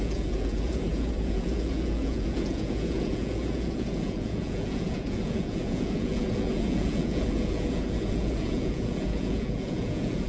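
Steady low drone of a semi-truck's diesel engine and tyre noise, heard from inside the cab while cruising.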